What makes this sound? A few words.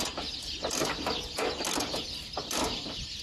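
ratchet wrench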